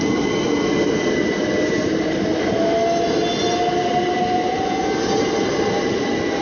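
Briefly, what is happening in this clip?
Class 377 Electrostar electric multiple unit pulling away and passing close by over a level crossing. Its wheels run on the rails, and the traction motors whine, rising in pitch as it picks up speed. It is loudest as the carriages go past.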